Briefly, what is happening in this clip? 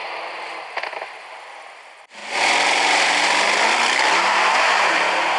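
A sports car's engine accelerating, heard in edited clips.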